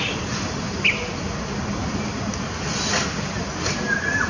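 Steady low background hum with a few short bird chirps: a sharp one about a second in, and a brief flat whistle near the end.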